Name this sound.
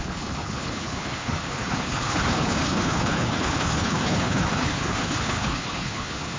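ocean waves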